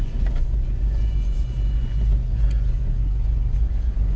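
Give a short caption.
Toyota Land Cruiser 120 driving off-road.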